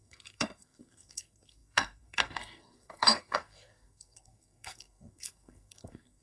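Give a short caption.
Close-miked eating by hand: scattered wet clicks of chewing and lip smacks, with fingers working rice on glass plates.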